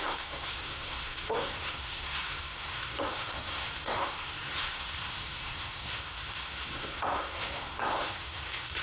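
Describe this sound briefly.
Shredded chicken strips frying in butter in a nonstick frying pan, a steady sizzle, while a wooden spatula stirs them, scraping and knocking against the pan now and then.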